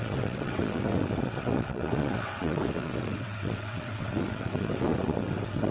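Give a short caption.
Passenger express train running at speed, heard from an open coach door: a steady low rumble with the irregular clatter of wheels on the track and wind.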